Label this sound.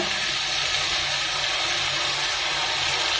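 sizzling food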